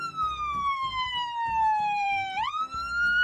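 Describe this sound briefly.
Police car siren wailing.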